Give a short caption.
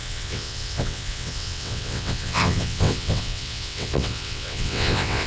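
Handling noise: scattered light knocks and clicks, about a dozen, over a faint steady hiss.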